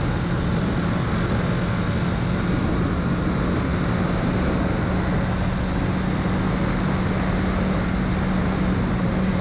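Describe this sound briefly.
2021 Kawasaki Z650's parallel-twin engine running under way.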